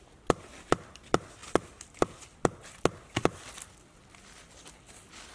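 Wood being struck: eight sharp knocks at a steady beat, a little over two a second, stopping about three seconds in.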